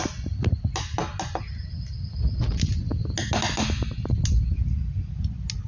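Footsteps crunching on dry leaf litter and twigs, an irregular run of sharp crackles and clicks, over the low rumble of a phone being handled as it is carried.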